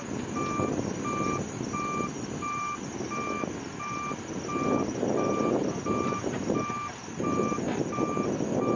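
Forklift's backup alarm beeping at an even pace, about three beeps every two seconds, over its engine running, which grows louder in the second half.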